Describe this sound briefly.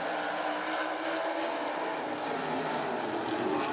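A field of dirt-track modified race cars running together, several V8 engines at once, their pitches wavering up and down as the cars accelerate and lift through the turns.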